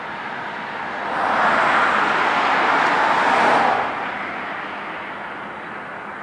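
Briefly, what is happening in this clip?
Motorway traffic: a steady road hum, with two vehicles passing close by.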